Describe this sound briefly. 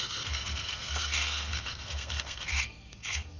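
Small electric motor and gearbox of a WPL C24 RC crawler truck whining in stop-start bursts as it drives through wet soil under a load, over a choppy low rumble.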